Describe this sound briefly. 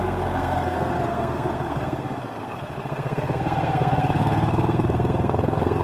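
Motorcycle engine running while riding in slow traffic. It revs up several times as the bike pulls away and shifts gears.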